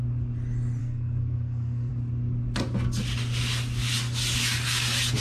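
Palms rubbing a new adhesive label flat against a plasma cutter's sheet-metal case, pressing out air bubbles, starting about halfway through as a continuous scraping rub. A steady low hum runs underneath.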